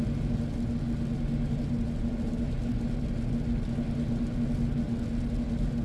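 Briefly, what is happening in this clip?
Steady low rumble of a vehicle driving on a wet road, heard from inside the cabin, with a constant hum over the road noise.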